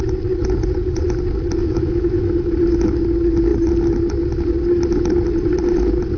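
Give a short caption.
Continuous wind and road rumble on a bike-mounted camera riding along a highway shoulder.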